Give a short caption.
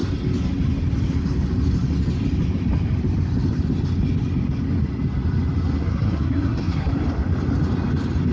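Freight cars of a CSX mixed manifest train rolling past: a steady rumble of steel wheels on the rails, with a running clatter of clicks and knocks from the passing wheels and cars.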